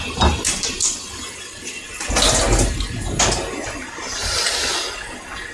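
Water splashing into a kitchen sink as a plastic tofu tub is drained and rinsed, after a few light clicks and taps of the tub and knife on the cutting board.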